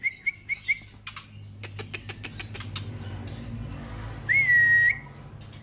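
Young white-rumped shama calling: a quick run of about seven short chirps, then sharp clicks. About four seconds in comes one loud drawn-out whistle that rises and then holds level. A faint steady low hum runs underneath.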